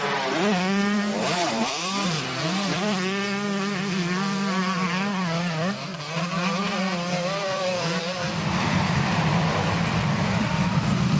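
Motocross bike engine revving up and down in quick swells as it climbs a sand hill. About eight and a half seconds in it gives way to a dense, steady din of many motocross engines at full throttle as a pack leaves the start.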